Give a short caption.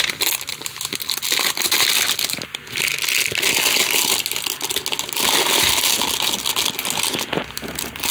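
Clear plastic wrapping crinkling and rustling as it is handled around a packaged model tram, with many small crackles.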